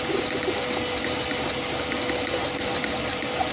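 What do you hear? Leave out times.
Spindle sander motor running steadily with a whine, its red sanding sleeve grinding the curved edge of a plywood template.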